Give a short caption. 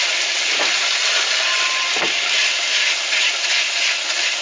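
Ground pork, vegetables and rice sizzling in a nonstick frying pan, stirred with a wooden spoon, with scattered sharp knocks of the spoon against the pan.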